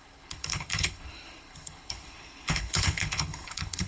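Typing on a computer keyboard: a few keystrokes about half a second in, then a faster run of keystrokes from a little past the middle to near the end.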